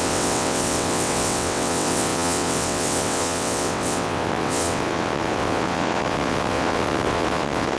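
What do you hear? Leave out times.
Hiss of a paint spray gun spraying a coating onto a plastic grille over the steady air noise of a paint spray booth.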